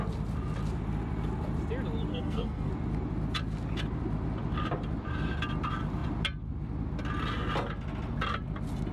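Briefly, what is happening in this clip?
A truck engine idling steadily, with a few scattered metallic knocks and clanks.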